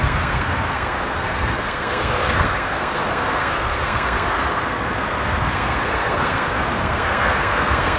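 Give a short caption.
Road traffic passing on a wet road: tyre hiss swelling and fading several times over a steady low rumble.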